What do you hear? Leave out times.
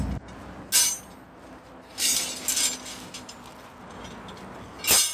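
Steel rebar offcuts clanking against each other as pieces are dropped onto a pile of scrap rebar in a woven bulk bag: about five sharp metallic clanks.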